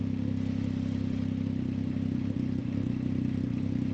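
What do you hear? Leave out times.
Can-Am Ryker 900's Rotax three-cylinder engine idling steadily through a freshly fitted RLS Core Series aftermarket exhaust.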